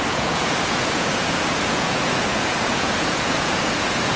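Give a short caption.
Steady rushing of a mountain creek cascading down a partly iced-over waterfall and over granite boulders, an even, unbroken water noise.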